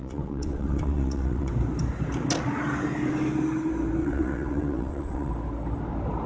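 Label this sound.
turn signal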